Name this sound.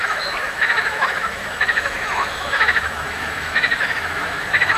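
frog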